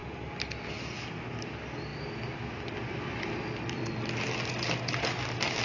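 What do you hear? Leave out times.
Clear plastic bag of wiring crinkling and rustling as it is handled, with scattered sharp clicks and taps from the cardboard box and foam packaging, over a steady low hum.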